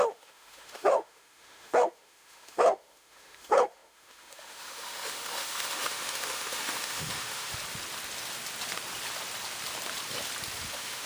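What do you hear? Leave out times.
Steady rain falling on grass and standing water.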